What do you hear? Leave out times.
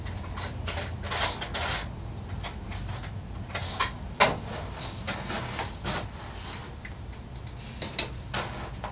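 Irregular clicks, clinks and light knocks of small parts and tools being handled during a dirt bike teardown, over a steady low hum.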